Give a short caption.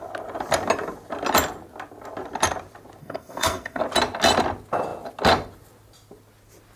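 Low carbon steel pipe being clamped in a bench pipe vise.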